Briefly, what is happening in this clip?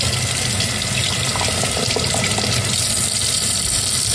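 Kitchen tap running steadily onto leeks held under the stream over the sink.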